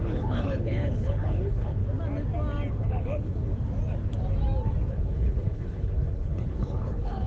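Spectators' voices talking and calling out at a youth baseball game over a steady low rumble. Near the end comes one long, drawn-out shout.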